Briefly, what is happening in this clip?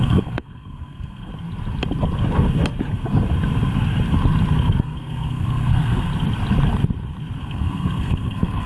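Muffled low rumble and wash of water heard through a camera held underwater in a swimming pool, changing abruptly a few times.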